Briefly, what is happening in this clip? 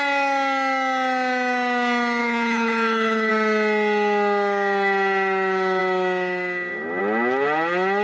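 Civil defense warning siren winding down.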